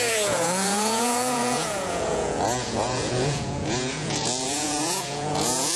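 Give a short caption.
Several 1/5-scale off-road RC cars' small two-stroke petrol engines revving up and down as they race, their overlapping pitches constantly rising and falling.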